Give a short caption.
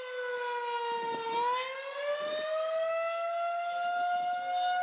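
Federal Signal 2001-SRNB rotating electromechanical outdoor warning siren sounding the attack signal: its pitch slides up and down in slow wails, about three cycles here. The sound swells and fades as the turning horn sweeps past.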